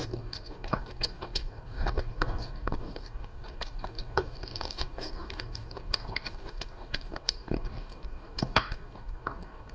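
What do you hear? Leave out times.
Close-miked eating of braised beef bone marrow: biting and chewing with many irregular wet clicks and crunches.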